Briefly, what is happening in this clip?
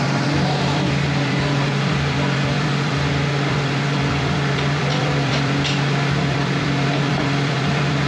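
A few scattered light metallic clicks as parts of a Ford 10R80 automatic transmission's gear train are handled and seated by hand inside the case, over a steady low hum.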